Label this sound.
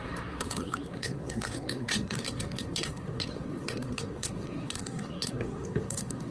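knife cutting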